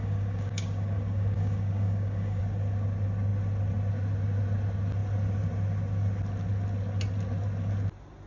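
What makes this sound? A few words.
immersion blender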